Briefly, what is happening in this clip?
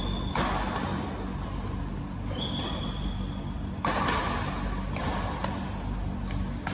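Doubles badminton rally.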